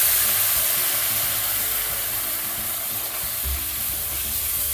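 Spiced onion masala in hot coconut oil sizzling hard after a splash of water, fading slowly as the water boils off, with a wooden spoon stirring it round a metal pot.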